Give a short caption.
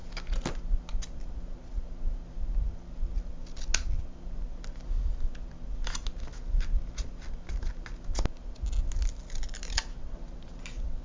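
Close-up crafting sounds: scissors snipping and paper stickers being handled and peeled, in scattered short clicks and rustles.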